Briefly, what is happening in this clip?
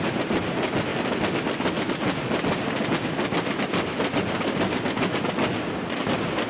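A massed group of Bajo Aragón drums playing together.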